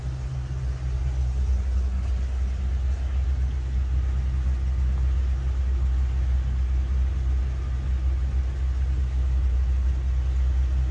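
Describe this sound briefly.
Birchwood 22 river cruiser's engine running steadily at slow cruising revs, about 1500 rpm, a deep even drone.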